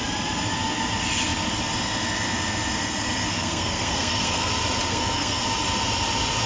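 Cooling fans of a newly switched-on Ericsson telecom rectifier's modules running steadily: even fan noise with a thin steady whine, and a short click about one and a half seconds in.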